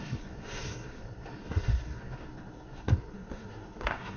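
Rolled diamond painting canvas with its plastic protective film rustling and crinkling as it is unrolled, pressed flat on a wooden table and lifted up, with a sharp click about three seconds in.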